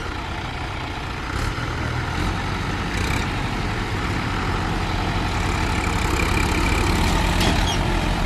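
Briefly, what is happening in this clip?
Mahindra 475 DI tractor's diesel engine running under load as it strains to pull its rear wheels out of deep sand.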